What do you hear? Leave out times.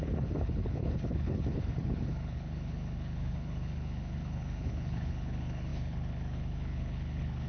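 A vehicle engine idling steadily, a low even hum.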